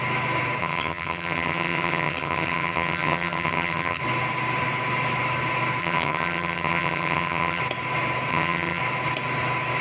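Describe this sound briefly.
A steady, loud hiss and hum with a constant high tone.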